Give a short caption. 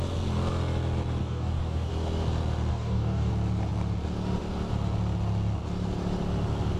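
Ducati Monster motorcycle's V-twin engine riding in traffic, its pitch rising and falling as it accelerates and shifts.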